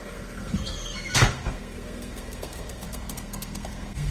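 A car engine idling steadily in an enclosed garage. A loud thud comes about one and a half seconds in.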